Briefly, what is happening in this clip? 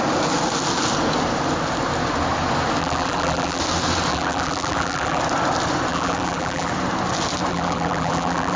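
Motorcycle engine running as the bike rolls out of a fuel station and waits at the roadside, with road traffic passing.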